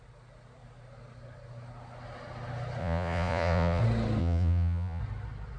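A motor vehicle driving past: its low engine hum and road noise swell to a peak about four seconds in, then fade toward the end.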